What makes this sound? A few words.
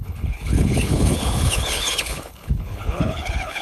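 RC car motor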